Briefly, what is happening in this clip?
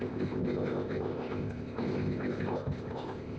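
Freight train of covered hopper and tank cars rolling steadily past, with a continuous rumble of steel wheels on the rails and brief high-pitched wheel squeals now and then.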